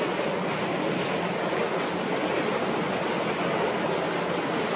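Steady rush of wind on the microphone and water along a small passenger ferry under way on choppy estuary water.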